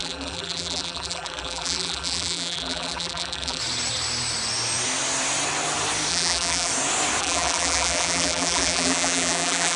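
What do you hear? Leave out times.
Super stock pulling tractor's turbocharged diesel engine running flat out while hauling a weight-transfer sled.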